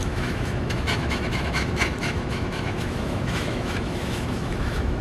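A tissue dabbing and rustling on wet watercolour paper, blotting up colour that has just been loosened with water: a series of faint soft pats and crinkles.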